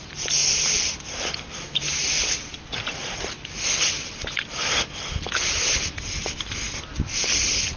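A person breathing close to the microphone while walking, a breath about every second to second and a half.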